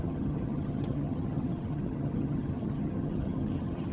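Car idling while parked, a steady low hum heard inside the cabin, with a faint click about a second in.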